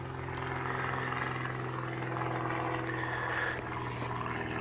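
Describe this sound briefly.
A steady engine hum, low and even with several overtones; over it, a few short faint scrapes of a knife cutting into grapefruit peel.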